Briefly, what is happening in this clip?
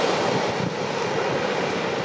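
Heavy shorebreak surf.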